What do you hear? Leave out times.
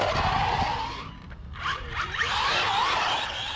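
Brushless-powered RC rally car with Mudboss tires sliding and accelerating on concrete.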